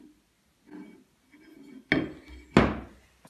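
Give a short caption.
A thick aluminum bar knocking and clattering against a workbench top as it is handled and set down. The knocks come in two clusters.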